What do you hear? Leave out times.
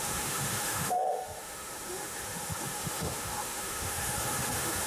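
Standing NG G16 Beyer-Garratt steam locomotive hissing steam steadily.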